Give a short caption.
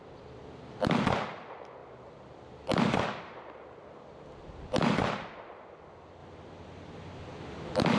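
SIG P320 M17 9mm pistol fired in slow, aimed single shots.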